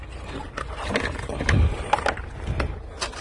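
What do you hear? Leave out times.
Hand tools and car parts clicking and knocking irregularly over a steady low hum.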